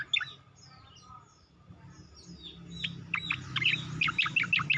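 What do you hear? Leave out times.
Striated grassbird (cicak koreng) singing.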